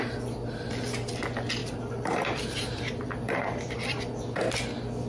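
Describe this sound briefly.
Kitchen knife slicing through carrots with a sharp knock on each cut.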